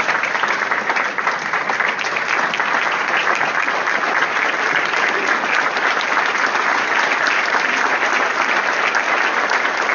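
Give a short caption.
A large audience applauding: long, steady, dense clapping that starts all at once and keeps up without letting off.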